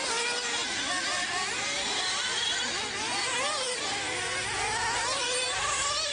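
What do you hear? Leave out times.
Several nitro RC truggies' small two-stroke glow engines revving around a dirt track, their pitch rising and falling as they accelerate and slow.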